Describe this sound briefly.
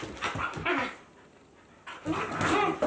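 Two Akita Inu, a young adult and a puppy, play-fighting: bursts of whining and yipping, some calls sliding down in pitch.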